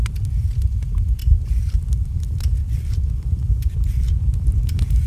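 Wood fire crackling: irregular sharp pops and snaps, several a second, over a steady low rumble.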